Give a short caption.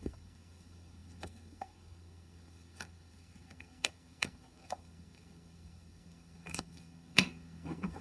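Cardboard shoebox and its contents being handled by hand.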